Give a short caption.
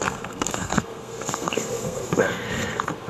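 Dense crackling and scattered clicks over a faint steady hum.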